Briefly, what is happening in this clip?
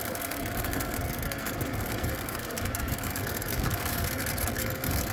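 Air rushing over a glider's canopy at speed, with a dense crackle of snow or ice grains striking the canopy and a few steady whistling tones.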